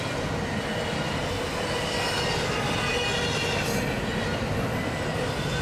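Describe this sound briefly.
Double-stack intermodal container cars rolling past: a steady rumble of steel wheels on rail, with a high, wavering wheel squeal over it.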